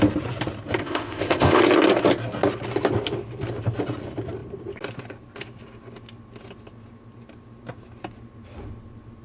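Clicks, taps and rustling from hands handling multimeter test probes and wire leads inside a refrigerator freezer compartment, with a louder rustling scrape about one and a half seconds in, then fainter scattered ticks.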